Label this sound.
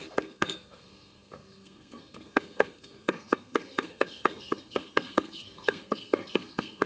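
cleaver chopping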